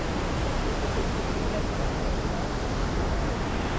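Loud, steady rushing noise of water and wind on the microphone, as on a boat on a river.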